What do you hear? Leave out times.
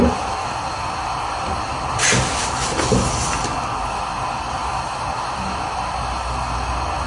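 Low steady hiss of flatbread cooking in a dry pan on a gas stove.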